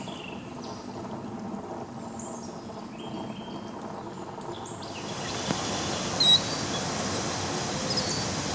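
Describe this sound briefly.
Killdeer calling.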